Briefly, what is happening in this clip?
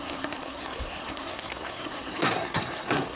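Tomato sauce simmering faintly in a stainless steel wok.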